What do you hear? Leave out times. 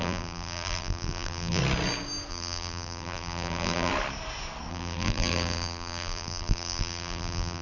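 Electric Mikado Logo 500 radio-controlled helicopter in aerobatic flight. Its motor and rotor give a high whine that rises and falls as it manoeuvres, with repeated whooshes of the main rotor blades as it flips and turns.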